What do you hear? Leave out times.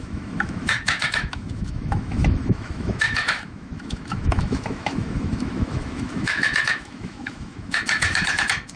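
Hand chisel paring chips out of the mouth of an areca-wood vase.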